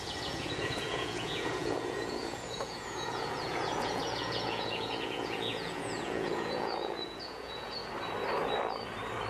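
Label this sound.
birds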